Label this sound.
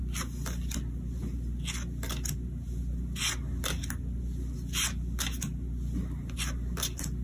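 playing cards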